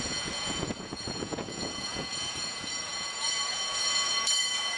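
San Francisco cable car line on Powell Street: a steady, high-pitched metallic squeal of several tones from the cable car's wheels and cable, over the rumble of street traffic, with a sharp click near the end.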